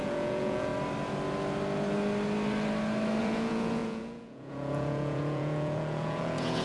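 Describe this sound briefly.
Subaru BRZ's naturally aspirated flat-four, with an unequal-length header and catless exhaust, heard from inside the cabin at full throttle on track.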